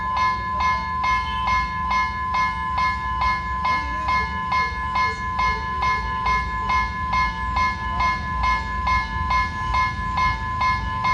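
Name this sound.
level crossing, train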